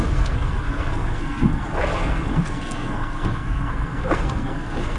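Boat motor running steadily at trolling speed, with wind on the microphone.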